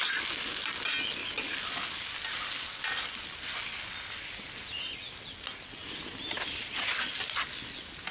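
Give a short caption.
Beaten eggs with peppers, onions and meat sizzling in a cast iron skillet, a spatula scraping and stirring through them in a series of short strokes.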